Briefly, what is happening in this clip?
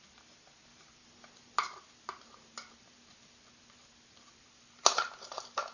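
Small clicks and taps of a T5 Torx screwdriver working the logic-board screws out of a plastic smart-speaker housing, a few scattered clicks.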